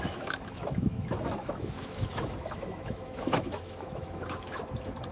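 Wind buffeting the microphone on a small boat, over a faint steady hum. Scattered clicks and knocks come from a fishing rod and reel being handled.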